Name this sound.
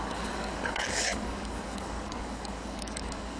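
clock bell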